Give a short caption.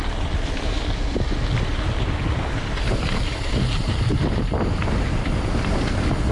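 Wind buffeting the microphone during a mountain-bike ride, a steady low rumble with scattered clicks and knocks from the bike on rough trail.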